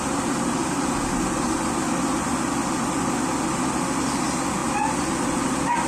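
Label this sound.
animal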